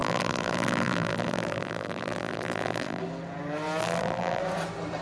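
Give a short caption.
Ferrari track cars' engines on the circuit.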